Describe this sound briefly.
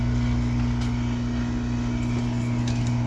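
Handheld hot air gun running steadily with a low hum and a rush of air as it heats a circuit board for desoldering.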